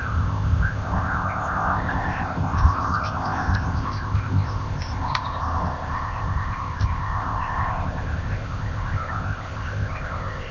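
Geese honking faintly on the water, their calls running on without a break, with a few faint small-bird chirps above them.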